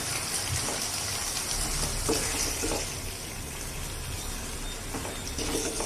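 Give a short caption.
Raw chicken pieces sizzling in hot oil in a non-stick pan as they are stirred with a wooden spatula.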